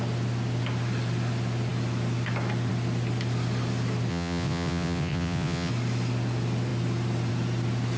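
A steady low hum throughout, with a few faint metallic clicks as a steel T-nut is handled and slid by hand into the T-slot of a lathe's compound slide.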